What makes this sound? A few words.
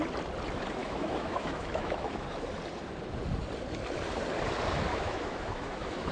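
waves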